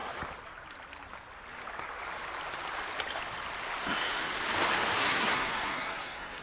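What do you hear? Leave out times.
Sea waves washing onto a pebble beach.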